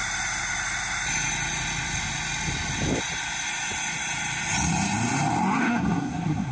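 Ford Super Duty's 6.7 Power Stroke turbo-diesel V8, tuned and with its emissions equipment deleted, idling through the exhaust. It gets a short blip about three seconds in, then a longer rev a couple of seconds later that rises and falls back. The sound drops away near the end.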